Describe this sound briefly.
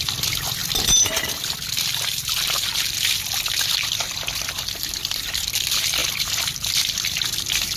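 Water pouring from a PVC pipe outlet through an open ball valve and splashing onto a concrete slab.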